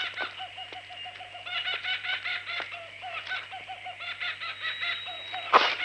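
Birds calling continuously in a chattering run of quick repeated notes, with one sudden loud sound near the end.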